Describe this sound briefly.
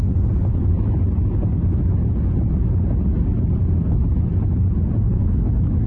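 Steady low drone of a car being driven at road speed, heard from inside the cabin.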